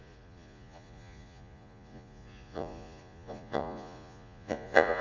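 Wooden yoga blocks being turned and set against each other: a few short knocks in the second half, the loudest about five seconds in.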